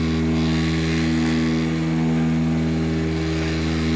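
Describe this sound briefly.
Turboprop airliner's engines and propellers droning loudly in the cabin during the climb after takeoff: a steady hum of several fixed low tones with a slow waver in loudness.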